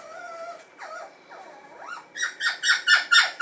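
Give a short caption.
Shiba Inu puppy yipping: about six short high yips that each fall in pitch, some softer whimpering.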